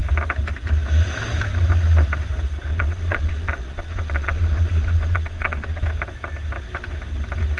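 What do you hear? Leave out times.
Low, steady drone of a 1987 Suzuki SJ413's 1.3-litre four-cylinder engine as the off-roader crawls over rough ground.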